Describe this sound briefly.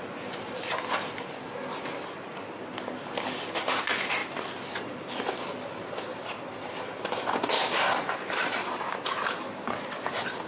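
Hands handling and opening a small cardboard box: scattered taps, scrapes and rustles of cardboard.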